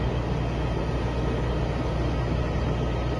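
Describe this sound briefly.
Diesel engine of a truck-mounted concrete boom pump running steadily at working speed, driving the hydraulics that move the boom, with a faint steady whine above the low drone.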